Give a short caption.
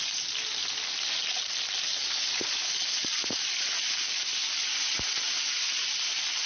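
Potato and brinjal pieces frying in hot oil in a non-stick pan.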